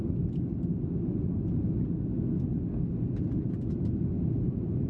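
Steady low roar inside the cabin of a jet airliner on its descent to land: engine and airflow noise, with a steady hum and a few faint ticks.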